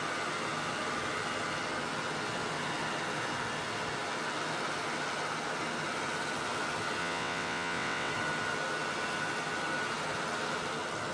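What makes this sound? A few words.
car engine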